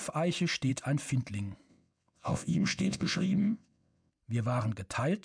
dahrendorf - findling des tages
Produktion: Deutschlandradio Kultur/Norddeutscher Rundfunk 2009